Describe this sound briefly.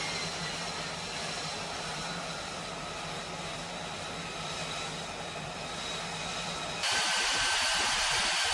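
F-35B Lightning II's F135 jet engine and lift fan roaring as it hovers over the deck for a vertical landing.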